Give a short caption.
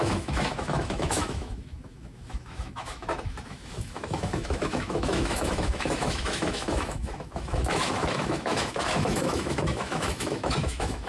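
Kittens scampering and wrestling on a fabric playpen floor: irregular soft paw pats, thumps and rustling of the fabric.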